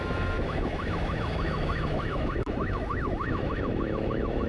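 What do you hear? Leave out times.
Motorcycle engine accelerating hard up through the gears, its pitch climbing again and again with each shift, over steady wind rush.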